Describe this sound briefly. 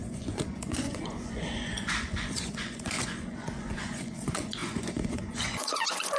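Chromium trading cards being handled and flipped one by one.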